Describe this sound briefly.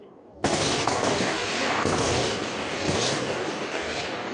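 Gunfire.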